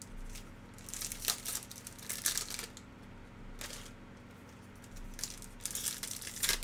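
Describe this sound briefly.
Bowman's Best trading-card pack wrappers and box wrapping crinkling and tearing as they are handled and opened by hand, in irregular bursts.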